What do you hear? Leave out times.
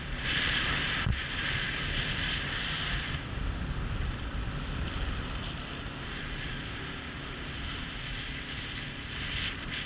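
Small motorboat under way: a steady engine drone with water rushing along the hull and wind buffeting the microphone, the rushing swelling and fading.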